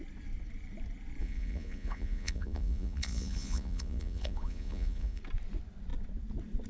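Wind rumbling on the microphone and small waves slapping against the side of an inflatable boat, with a few sharp clicks from the spinning rod and reel being handled.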